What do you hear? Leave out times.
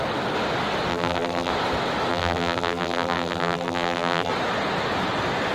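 Loud, steady rushing noise of a vehicle on the move, road and wind noise with no breaks or distinct events.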